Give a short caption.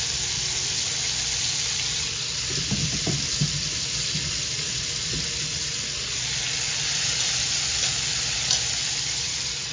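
Brown butter sizzling steadily in a frying pan, with asparagus spears laid into it, and a few soft knocks of handling.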